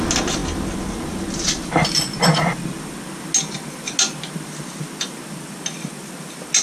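Light metallic clicks and clinks, about eight in all, as a hand fits and ties off the baffle's retaining bolt at the end of a motorcycle exhaust silencer. There is a brief scrape about two and a half seconds in, and the loudest click comes about four seconds in.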